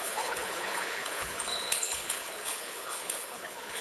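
Celluloid-style table tennis ball clicking off rackets and the table: a handful of sharp, irregular ticks over the murmur of voices in a sports hall.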